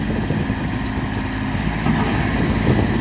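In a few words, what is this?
tractor engine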